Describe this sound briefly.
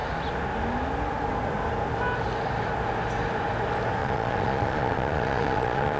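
Serbian Railways class 441 electric locomotive hauling a passenger train as it approaches around a curve: a steady electrical hum with two held tones over running noise, growing gradually louder as it nears.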